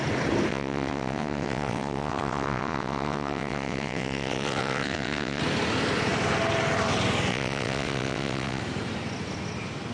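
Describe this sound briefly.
A motor vehicle passing by.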